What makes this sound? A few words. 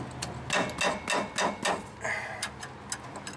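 ratchet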